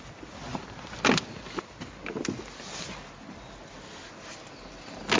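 A man clambering across a car's front seats and over the centre console: rustling clothes and seat fabric, with a few short knocks and bumps, the sharpest about a second in and just before the end.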